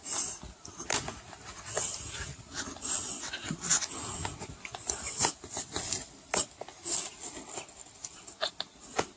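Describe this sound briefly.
Newborn Sphynx kittens suckling: faint, scattered wet clicks and snuffles.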